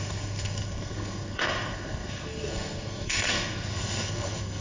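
Kitchen dishes and utensils knocking on a counter: two sharp clatters, about one and a half seconds in and again near three and a half seconds in, over a low steady hum.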